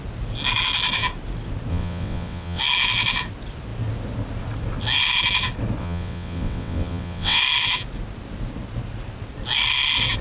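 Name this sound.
goat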